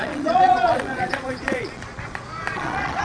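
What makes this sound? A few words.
cricket bat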